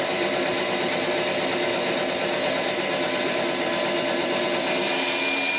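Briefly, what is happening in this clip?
Floor-standing bandsaw running steadily as its blade cuts through a board of reclaimed pallet wood.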